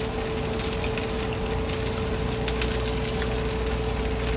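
Squash and onion frying in butter in a pan, a steady sizzle, with a steady hum underneath.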